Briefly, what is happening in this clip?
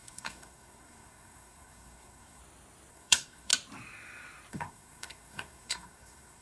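Torque wrench and socket tightening the DT466E's cylinder head bolts to 110 ft-lb: short stretches of ratchet ticking and scattered sharp metallic clicks, a few of them much louder, the sort a click-type wrench gives as it reaches its set torque.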